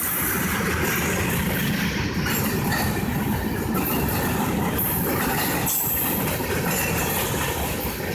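A loaded freight train's cars rolling past close by, a loud, steady rumble and rattle of steel wheels on the rails.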